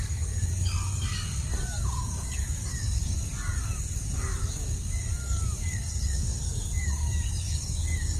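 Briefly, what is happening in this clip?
A mix of wild birds calling throughout, many short chirps and whistled notes with some crow-like calls among them, over a steady high insect drone and a low steady rumble.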